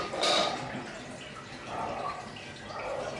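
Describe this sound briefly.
Water splashing from a kitchen tap while dishes are handled.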